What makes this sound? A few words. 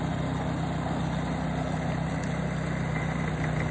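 snowblower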